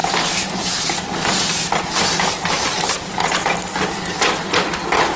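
Plastic baby walker rolling and bumping across a tile floor: irregular light clicks, taps and rattles from its wheels, frame and tray toys.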